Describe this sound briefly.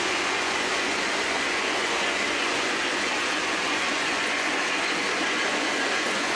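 O-gauge three-rail model trains running on a layout: a steady rush of metal wheels rolling on the track.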